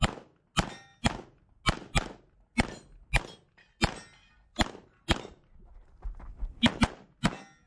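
Rapid 9mm pistol fire from a Walther PDP Steel Frame: about twenty shots, mostly in quick pairs about a third of a second apart, with a pause of about a second and a half around five and a half to six and a half seconds in. Some shots are followed by a brief metallic ring.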